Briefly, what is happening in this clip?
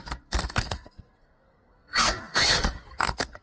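GEPRC Cinelog 35 FPV drone's motors and propellers, picked up by its onboard camera, whining in short throttle bursts whose pitch swings up and down, with sharp crackles.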